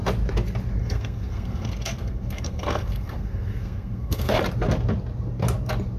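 Scattered light clicks and taps of plastic being handled as a ribbon cable is worked into an inkjet printer's printhead carriage, with a cluster of louder clicks about four seconds in and another near the end, over a low steady hum.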